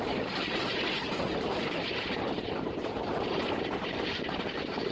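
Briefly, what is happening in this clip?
A diesel-hauled train running at speed, heard from a coach window.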